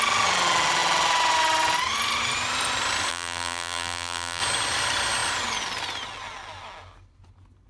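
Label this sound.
electric drill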